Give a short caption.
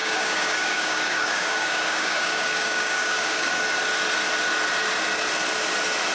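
Jet airliner turbofan engines running steadily: an even rushing noise with a steady high whine and a lower hum, holding the same level throughout.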